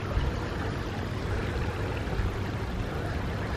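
Soft, steady rush of water with no distinct splashes or other events.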